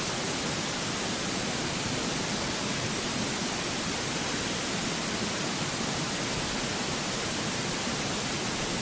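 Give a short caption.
Steady, even hiss, strongest in the high end, with no other sound standing out.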